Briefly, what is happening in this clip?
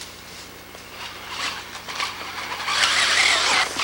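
Scattered rustles.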